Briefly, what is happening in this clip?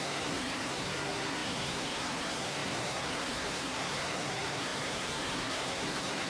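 RC P-51 Mustang model in flight, heard from on board: loud wind rush on the microphone over the steady drone of its motor and propeller.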